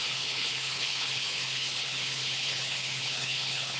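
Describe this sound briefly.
OGAM PO-340 track-feed multi-rip saw running with its blade spinning free and no wood in the cut: a steady low hum under a high airy hiss.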